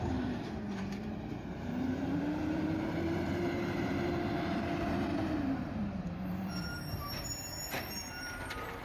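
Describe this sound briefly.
Diesel engine of an Amrep Octo automated side-loader garbage truck revving up and falling back again and again as it works its hydraulic arm to lift and empty curbside carts, with several sharp knocks from the arm and carts.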